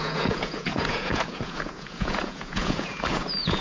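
A hiker's footsteps on a rocky dirt trail: irregular steps, about two to three a second.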